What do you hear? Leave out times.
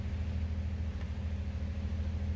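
Tugboat's diesel engine running hard and steadily under load while it pushes a freighter, a deep constant drone.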